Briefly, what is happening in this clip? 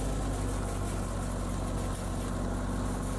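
Fiat 640 tractor's four-cylinder diesel engine running steadily.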